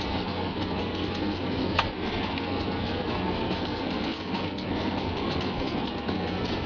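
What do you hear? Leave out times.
Steady rush of water pattering onto the sea surface like heavy rain, over a low, even engine hum from the fishing boat.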